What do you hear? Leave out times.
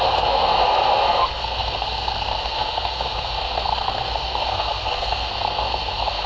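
Static hiss from a Midland weather radio's speaker on a weak NOAA Weather Radio signal.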